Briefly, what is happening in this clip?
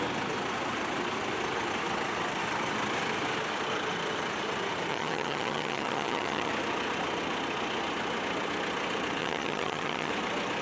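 Diesel engines of a line of New Holland and John Deere farm tractors idling close by, a steady running sound that holds level throughout.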